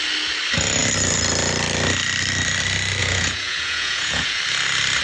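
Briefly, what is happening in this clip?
Corded electric demolition hammer with a point chisel pounding into old concrete and earth.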